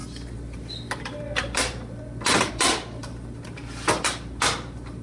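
Aluminium base of a retractable banner stand being handled on a wooden table: a run of sharp metal clicks and knocks, loudest about halfway through.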